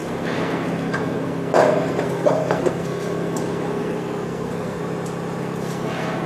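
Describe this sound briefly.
Steam hissing from Baldwin 2-10-0 Decapod No. 90 while it is being steamed up, over a steady mechanical hum.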